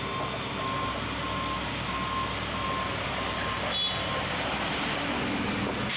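Back-up alarm of heavy construction equipment beeping evenly, about one and a half beeps a second, stopping about four seconds in, over the steady running of diesel machinery.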